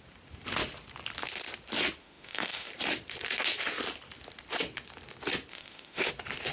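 Thick glossy slime being pressed and stretched by hand, giving a run of sharp crackly squishes and pops at irregular spacing, about one every half-second to second.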